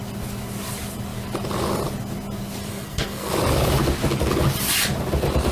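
Clothes being handled and rustled as a garment is put down and the next one picked up, with a sharp click about three seconds in and louder rustling through the second half, over a faint steady hum.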